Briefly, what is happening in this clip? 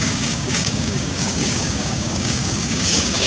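Wind noise on the microphone.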